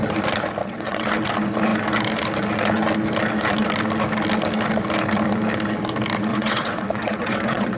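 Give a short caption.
Laser-cut wooden Tinkineer marble machine running, with a steady motor-and-gear hum and steel ball bearings clicking and rattling along the wooden tracks and lifts.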